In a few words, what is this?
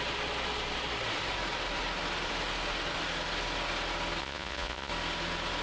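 bus engine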